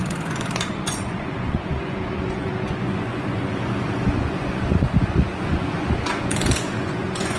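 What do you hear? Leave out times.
300 W pulsed laser welding machine running with a steady hum while it fires its laser pulses in a rapid, jackhammer-like rattle.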